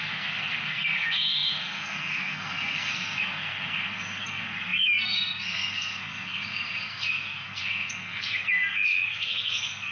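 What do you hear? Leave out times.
Wild birds chirping and calling, many short calls overlapping.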